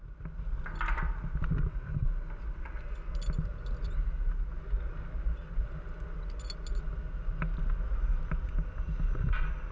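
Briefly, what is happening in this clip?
Metal climbing gear and hardware clinking and knocking against a steel power-line pole.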